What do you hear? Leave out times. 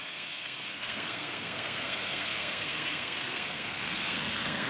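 Rolls-Royce helicopter gas turbine fitted to a quad bike running at high power: a loud jet-like noise with a steady high whine on top.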